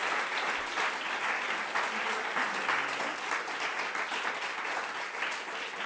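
Lecture audience applauding: many people clapping steadily at the end of a talk.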